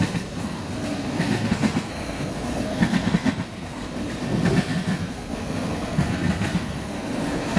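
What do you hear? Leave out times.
A freight train of covered hopper and tank cars rolling past, the steel wheels clacking over the rails in a steady rhythm over a low rumble.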